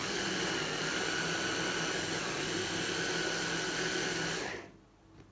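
Electric chopper, a hand-blender motor unit on a plastic chopper bowl, running with a steady whine as it whips pie batter. It starts at once and stops about a second before the end.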